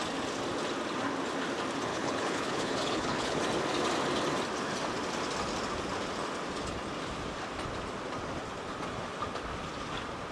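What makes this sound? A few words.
diesel locomotive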